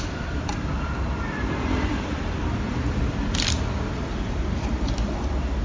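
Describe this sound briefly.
A plastic universal car drawer handled and turned in the hand: a few light clicks and taps scattered over a low steady rumble.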